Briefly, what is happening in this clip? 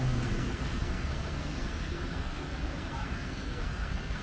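Road traffic on a city street.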